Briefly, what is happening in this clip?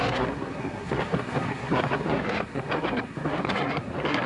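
Wind rushing and buffeting over the microphone of a phone carried on a moving motorcycle, loud and gusting, with the motorcycle's running engine underneath.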